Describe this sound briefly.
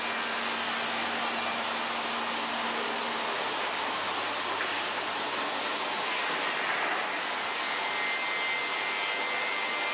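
Industrial panel sanding machine running with its abrasive belts working wood-based panels.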